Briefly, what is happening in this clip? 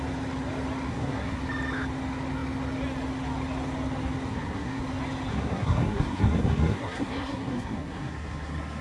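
A fire truck's diesel engine running with a steady low drone.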